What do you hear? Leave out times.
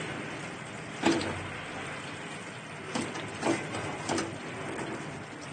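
A spoon stirring stew in a metal kadhai, knocking and scraping against the pan: about seven separate, irregular clinks over a faint steady hiss.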